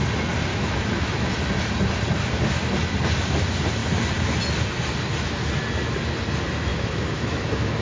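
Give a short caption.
Mixed freight train's cars (covered hoppers, boxcars, a tank car) rolling past close by, their steel wheels running on the rails in a loud, steady noise that swells and eases slightly as the cars go by.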